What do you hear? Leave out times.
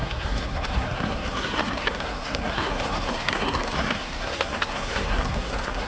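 Bicycle tyres rolling over a leaf-strewn woodland track.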